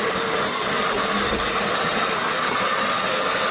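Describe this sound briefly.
Vertical band saw cutting sheet aluminium, a steady hiss of blade on metal over the machine's running hum.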